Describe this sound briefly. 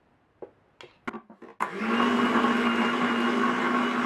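A few light knocks as pieces of raw chicken breast are dropped into a plastic food processor bowl.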